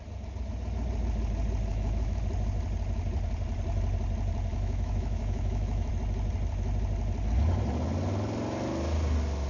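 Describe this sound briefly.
1957 Ford engine idling and being revved several times, its pitch rising and falling with each blip of the throttle.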